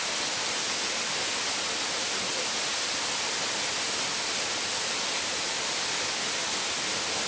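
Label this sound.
hiss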